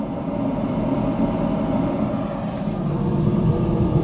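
Wood pellet smoker grill in its startup cycle, its draft fan blowing and its auger motor turning the feed screw, making a steady mechanical whir.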